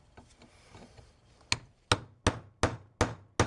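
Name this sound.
hammer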